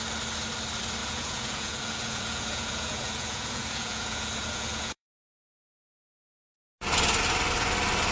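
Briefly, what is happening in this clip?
Diesel engine of heavy road-maintenance machinery, a road grader, running steadily, with two short gaps of silence.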